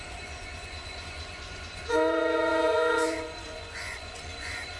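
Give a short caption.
EMD WDP4D diesel-electric locomotive running light.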